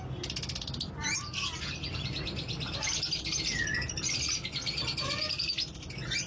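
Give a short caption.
Several lutino Fischer's lovebirds chattering: repeated bouts of rapid, high-pitched twittering with short chirps in between.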